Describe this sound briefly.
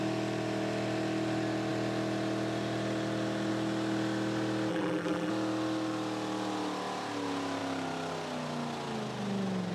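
Monster truck engine under full load pulling a weight-transfer sled.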